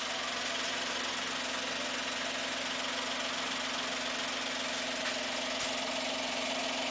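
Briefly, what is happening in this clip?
Toyota Roomy Custom G-T's 1KR three-cylinder engine running at idle.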